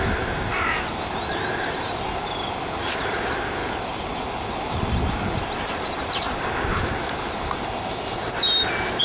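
Outdoor background noise with scattered faint high chirps like small birds calling, a few light clicks, and a short run of high sharp sounds near the end.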